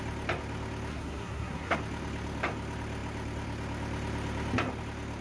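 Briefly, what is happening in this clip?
Portable bandsaw sawmill's engine idling steadily, with seven sharp knocks and clanks scattered through it as two flat-sided logs are shifted and wrestled into place on the mill bed.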